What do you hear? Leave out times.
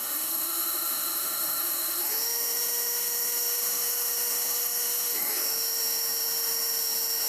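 Cordless drill motor whining faintly as it spins, winding 26-gauge copper wire into a coil on a 20-gauge core wire.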